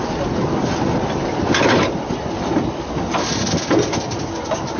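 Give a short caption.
Two-foot narrow-gauge train carriage running on the rails, heard from on board: a steady rumble of wheels with scattered clicks of the rail joints.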